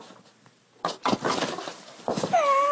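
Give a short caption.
A few sharp knocks of a golf ball being struck and hitting hard objects, with some scraping between them.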